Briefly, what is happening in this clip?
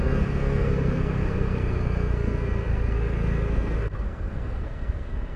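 Honda CRF300 Rally's single-cylinder engine running as the motorcycle is ridden, with wind noise on the microphone.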